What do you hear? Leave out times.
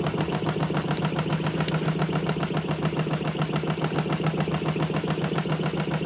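Small single-acting model steam engine running steadily with a fast, even beat, driving a model oil pump jack through a round belt and flywheels.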